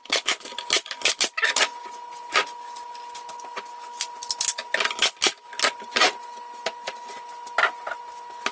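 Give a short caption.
Pneumatic staple gun firing again and again into a wooden beehive cover, sharp clicks in quick irregular runs, fixing the glued rim strips to the plywood. A faint steady hum runs underneath.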